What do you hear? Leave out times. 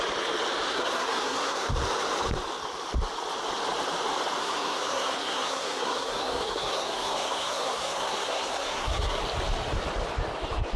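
Small stream running over rock, a steady rush of water.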